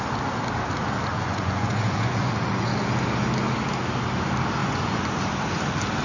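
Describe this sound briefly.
Steady rushing noise with a low, engine-like hum underneath.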